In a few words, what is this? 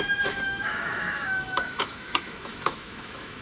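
rooster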